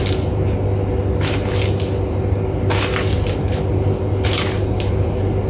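A clear plastic seed packet rustling and crinkling in the hand as seeds are sprinkled, in short bursts about every second and a half, over a steady low hum.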